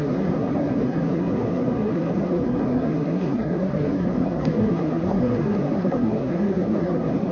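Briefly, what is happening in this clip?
Airbus A320's CFM56 turbofan engines at low taxi thrust, heard inside the cabin near the wing.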